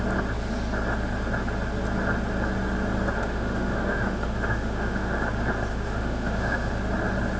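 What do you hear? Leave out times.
Steady hiss of static from an SDRplay software-defined radio tuned to 3.650 MHz in the 80-metre amateur band, with no signal heard. The noise stops sharply above about 2 kHz, the width of the receiver's audio filter, and a low steady hum sits underneath.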